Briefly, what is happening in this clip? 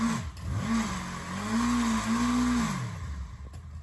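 Sport motorcycle engine revved several times, each rev rising and falling in pitch, the last one held a little longer.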